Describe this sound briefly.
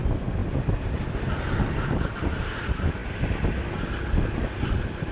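Sodi RT8 hire kart's single-cylinder four-stroke engine running under race load, heard onboard, with heavy wind buffeting on the microphone.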